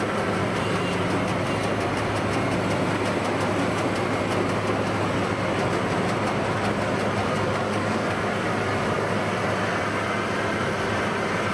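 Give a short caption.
FMWorld WD102PRO crawler rice combine harvester running steadily under load as it cuts and threshes standing rice: a continuous engine drone mixed with the noise of the working machinery.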